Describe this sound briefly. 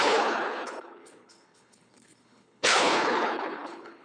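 Springfield XD 9mm pistol fired in slow, deliberate shots at an indoor range.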